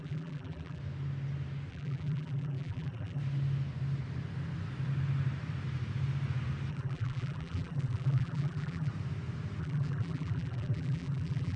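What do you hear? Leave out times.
Diesel locomotives of an approaching freight train running with a steady low engine drone that grows gradually louder as the train draws near.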